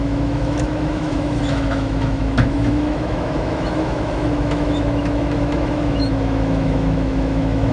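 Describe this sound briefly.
Caterpillar hydraulic excavator's diesel engine running under working load as it digs and loads earth, a steady drone with a humming note that wavers slightly in pitch.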